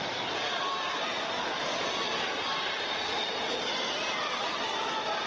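Steady babble of many voices from spectators and competitors in a large gymnasium, with no single voice standing out.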